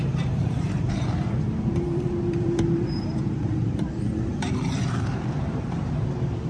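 Metal spatula scraping and knocking against a large flat steel tawa as chopped onion and daal mixture is worked, a handful of sharp clicks over a steady low rumble of street noise.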